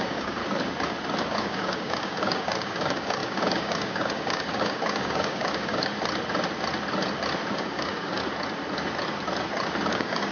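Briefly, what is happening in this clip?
A Rose industrial machine running, its cams, shafts and gears making a steady, fast, even mechanical clatter of ticks.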